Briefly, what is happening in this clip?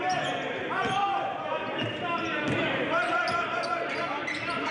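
Basketball game sounds in a large gym: a ball bouncing on the hardwood floor and short sharp knocks, under steady shouting and calling from players and benches.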